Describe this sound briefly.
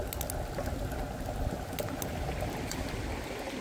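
A rocky stream flowing steadily.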